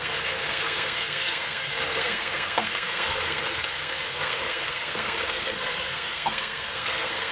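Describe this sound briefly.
Chopped vegetables sizzling as they sauté in oil in a stainless steel pot, stirred with a wooden spoon that knocks against the pot now and then.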